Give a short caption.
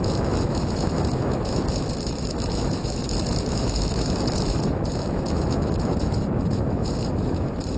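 Steady wind rush over the microphone and rattling from road vibration, picked up by a camera mounted on a moving bicycle.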